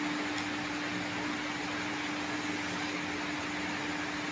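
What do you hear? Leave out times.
A steady motor hum with an even hiss running under the whole stretch, with only a few faint clicks.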